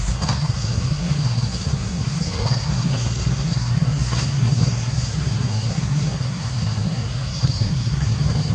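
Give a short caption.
Steady low rumble of outdoor ambience.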